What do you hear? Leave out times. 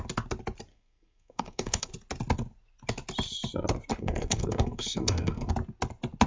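Typing on a computer keyboard: quick runs of keystrokes.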